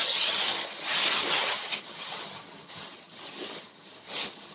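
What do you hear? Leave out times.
Dry fallen leaves rustling and crackling as handfuls are heaped onto a person lying in a leaf pile, in several rustling surges.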